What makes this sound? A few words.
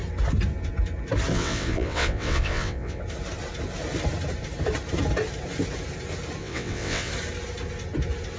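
kitchen handling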